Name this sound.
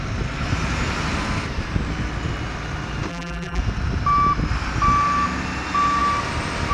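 wheel loader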